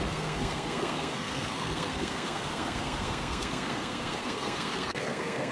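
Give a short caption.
Small rocky forest stream rushing steadily over low cascades.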